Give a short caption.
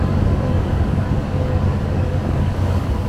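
Pickup truck driving over a cobblestone street, heard from its open cargo bed: a steady, loud low rumble of engine and tyres on the cobbles.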